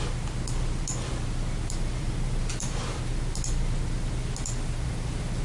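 Sharp computer clicks, about seven spread over six seconds, several coming as quick double clicks, over a steady low hum.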